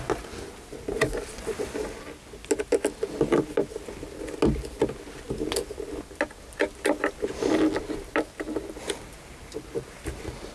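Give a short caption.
Clinks and knocks of a metal pot and other things being handled in a small log room.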